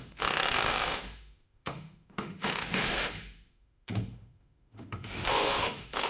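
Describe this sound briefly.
Cordless impact wrench hammering in a dozen or so short bursts as it runs bolts on the sweeper's brush mount.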